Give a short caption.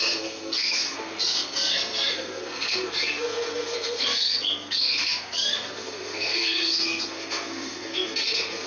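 Many domestic canaries chirping and singing at once: a dense, overlapping stream of quick high chirps and short trills, with a steady low hum beneath.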